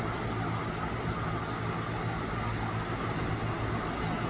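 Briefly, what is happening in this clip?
Steady low mechanical hum with an even rushing noise over it, unchanging in level.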